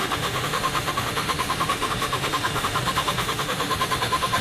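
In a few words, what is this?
tractor engine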